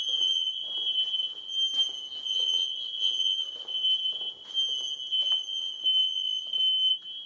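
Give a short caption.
Several interconnected Kidde/Firex smoke alarms sounding at once, their shrill beeps merging into an unbroken, slightly wavering high tone. The units are set off by a false alarm, not a fire.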